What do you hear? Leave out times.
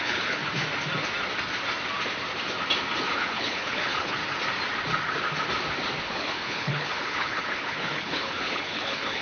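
Coal train's open-top hopper cars rolling past, their steel wheels clicking and rumbling steadily over the rail joints.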